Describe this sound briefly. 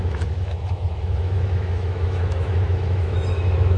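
Lxd2 narrow-gauge diesel locomotive running as it hauls a tourist train, its engine drone growing steadily louder as it approaches.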